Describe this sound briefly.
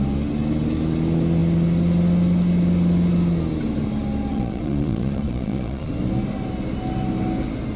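Steady low drone of an off-road vehicle's engine heard from inside the cab.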